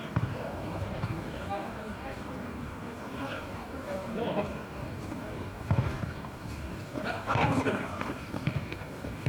Poznan, Jana III Sobieskiego housing estate - afternoon match
an amateur soccer match played on a community field a warm Saturday afternoon. players taking a brake and then resuming the game.
Poznan, Poland, 1 March 2014